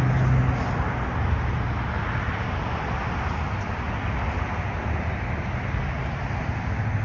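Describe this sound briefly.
Road traffic hum.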